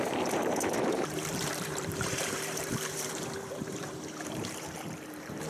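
Wind buffeting the microphone for about a second and a half, then it stops suddenly and a quieter steady hum of a few held pitches remains, its pitch changing near the end.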